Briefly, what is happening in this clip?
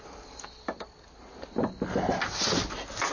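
Scattered metal clinks and sharp knocks of hand tools working on rusted cab-jack cylinder pins.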